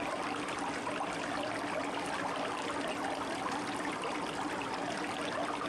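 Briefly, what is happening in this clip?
Shallow stream running over cobbles and rocks, a steady babbling and trickling of water that does not change.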